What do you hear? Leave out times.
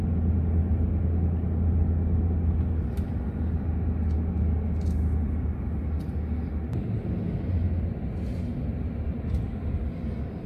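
A car driving, heard from inside the cabin: a steady low rumble of engine and tyres on the road.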